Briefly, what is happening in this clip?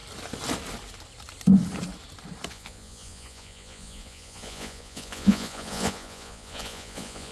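A person moving through dry leaves and forest undergrowth: scattered footsteps, rustling of brushed plants and twig snaps.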